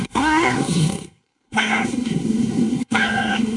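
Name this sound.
cat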